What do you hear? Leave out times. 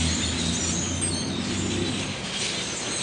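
A large flock of small birds chattering and chirping loudly in a dense, overlapping din.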